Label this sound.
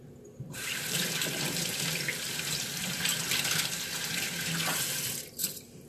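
water tap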